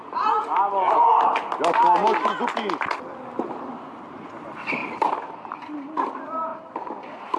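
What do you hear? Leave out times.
Tennis balls struck by racquets in rallies on a clay court: sharp hits, some in quick runs, over background voices.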